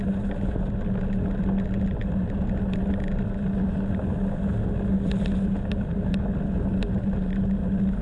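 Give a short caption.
Bicycle tyres rolling over a gravel track with wind buffeting the microphone: a steady low rumble and hum, with scattered small ticks of loose stones.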